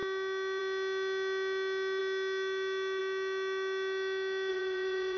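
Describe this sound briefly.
Roof-mounted civil defence siren sounding the Austrian all-clear (Entwarnung) signal: one loud, unbroken tone held at a fixed pitch, neither rising nor falling. The steady tone is what marks it as the all-clear rather than a warning.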